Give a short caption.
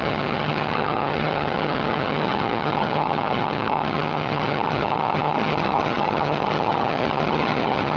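Pacific surf breaking over coastal rocks: a steady roar of waves and foam, with wind buffeting a microphone that is covered in tape.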